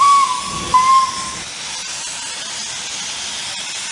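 Steam locomotive whistle ending its long blast, then one short toot about a second in, followed by a steady hiss of escaping steam.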